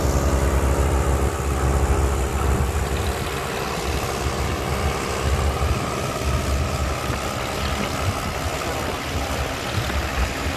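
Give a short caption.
Antique farm tractor engine running loud and continuously.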